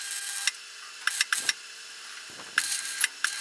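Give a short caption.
Electric arc welding on 2 mm mild steel sheet: a quick series of short crackling bursts as the sheet is tacked down.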